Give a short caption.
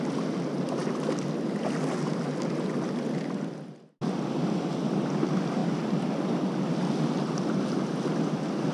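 Steady rush of water pouring from an open dam spillway gate and churning into the river below.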